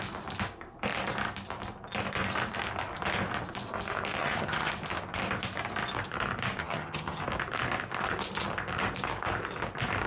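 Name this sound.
marble run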